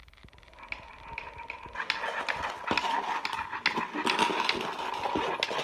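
A ladybird push toy on a stick rolled over a laminate floor, its wheels and body rattling with a rapid, irregular clatter of clicks that grows louder about a second in.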